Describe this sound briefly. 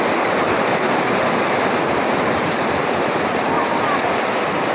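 Small sea waves washing onto a sandy beach, a steady surf hiss.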